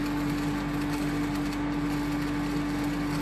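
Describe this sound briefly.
Stick (MMA) arc welding with a 3.2 mm electrode on steel.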